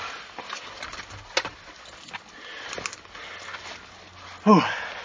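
A few hissing breaths through a firefighter's breathing-apparatus (SCBA) face mask, with sharp clicks and rustling as the mask straps are loosened and the mask is pulled off. Near the end comes a man's exhaled "whew".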